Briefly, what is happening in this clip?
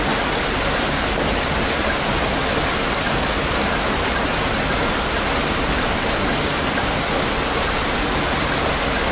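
Heavy rain falling steadily, a dense even hiss with a few sharper drop ticks now and then.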